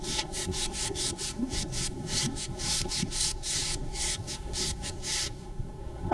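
Whiteboard duster wiped back and forth across a whiteboard in quick, faint, even strokes, about three or four a second, stopping a little before the end. A short louder sound follows near the end.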